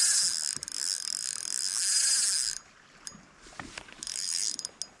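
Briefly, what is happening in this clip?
Spinning reel's drag buzzing as a hooked fish pulls line off it. It comes in a few runs.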